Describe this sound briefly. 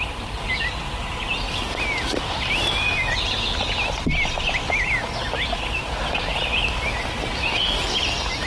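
Many songbirds chirping and singing together in a morning chorus, with short high calls overlapping throughout.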